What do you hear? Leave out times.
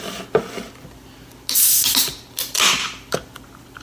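Aluminium beer can being opened. A few light clicks as the pull tab is worked.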